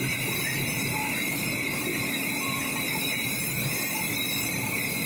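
Coating lamination machine running: a steady mechanical hum and hiss with a thin high whine held at one pitch.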